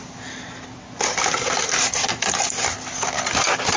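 A cardboard product box being handled: irregular clicks, taps and rustles that start about a second in.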